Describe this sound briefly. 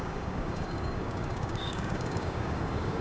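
Steady road and traffic noise heard from a moving vehicle: a continuous low rumble of engine, tyres and passing traffic.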